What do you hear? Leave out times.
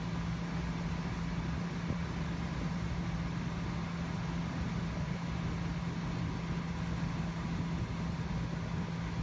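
Steady engine and road noise inside the cab of a classic pickup truck cruising at highway speed, with a constant drone that holds one low pitch.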